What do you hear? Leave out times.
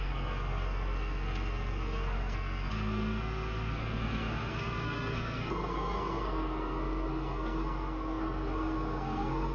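Farm tractor's diesel engine running steadily, heard from inside the cab as it drives.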